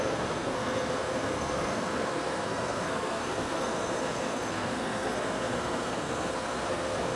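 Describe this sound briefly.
Kärcher SE 5.100 spray-extraction vacuum cleaner running.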